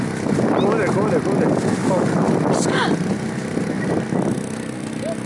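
People laughing and chattering loudly for about four seconds, peaking in a high burst about two and a half seconds in, over a steady low engine drone.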